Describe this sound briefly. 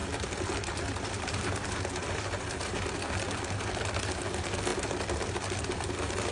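Fishing boat's engine running steadily under the even hiss and splash of water spray over the stern.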